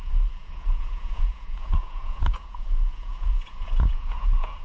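Wind buffeting the microphone of a moving Vespa scooter, a heavy uneven rumble, with the scooter's engine and road noise underneath. A few short knocks cut through, the sharpest about two and a half seconds in.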